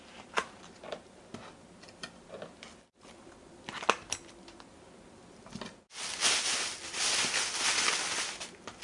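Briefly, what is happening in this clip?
Plastic film and plastic bags crinkling and rustling as packaged pork belly is unwrapped and bagged, with kitchen-scissor snips and light clicks and taps from the plastic tray and container. The sounds come in short stretches broken by abrupt cuts.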